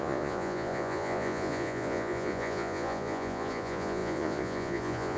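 Steady mechanical running noise, like small motors or engines working, with faint irregular ticking over it.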